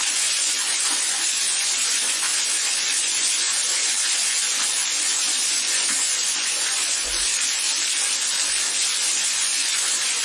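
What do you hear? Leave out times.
Waterfall: a steady rush of falling water, an even hiss with little deep rumble.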